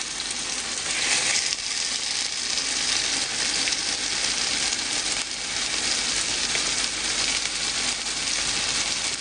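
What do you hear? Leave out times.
Mushrooms and cherry tomatoes sizzling steadily in oil in a large nonstick frying pan, with a few sharp knocks of a spatula against the pan.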